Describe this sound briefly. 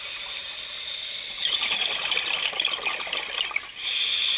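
Scuba diver breathing through a regulator underwater.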